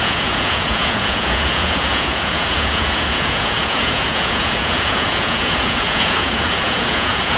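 Rainwater pouring from a plastic downpipe into a brimming water jar: a steady splashing rush of falling water onto the water's surface.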